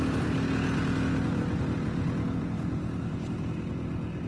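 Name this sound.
snowmobile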